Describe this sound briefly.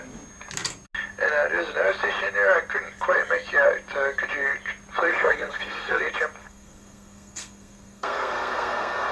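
Voices received over an ICOM radio, thin and narrow-band from the radio's speaker, talking in several stretches with short pauses.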